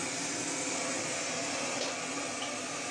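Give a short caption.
Handheld gas blowtorch running with a steady hissing jet, used to singe the hair off a carcass.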